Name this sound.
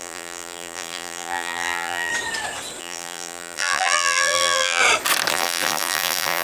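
rooster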